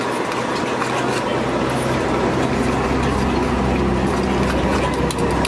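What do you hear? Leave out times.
A spoon beating eggs in a small steel bowl, clinking metal on metal.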